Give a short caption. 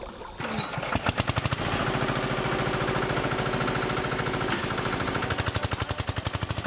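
Catfish thrashing and splashing at the water surface as they crowd for feed.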